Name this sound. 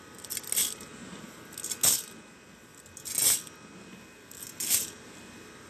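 grain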